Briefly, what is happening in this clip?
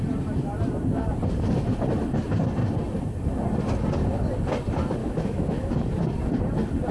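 Passenger train running at speed, heard from beside a coach window: a steady rumble of wheels on rail with frequent clickety-clack clicks as the wheels pass over rail joints.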